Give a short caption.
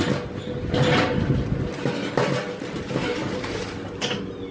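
A steady mechanical hum, with a string of short rustling and scuffing noises over it.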